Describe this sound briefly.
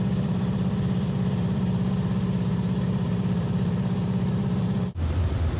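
Single-engine floatplane's propeller engine droning steadily, heard from inside the cabin.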